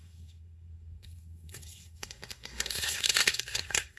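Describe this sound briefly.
Foil wrapper of a Pokémon trading card booster pack crinkling and tearing as the pack is opened.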